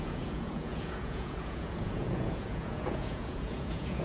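Steady hiss of background noise, with a faint soft click about three seconds in.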